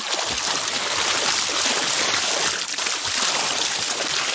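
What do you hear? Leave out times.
Water running and splashing steadily, a continuous trickling flow.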